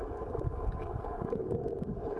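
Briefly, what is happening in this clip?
Muffled underwater noise heard through a camera's waterproof housing: a steady low rumble and gurgling of water, with a faint steady hum.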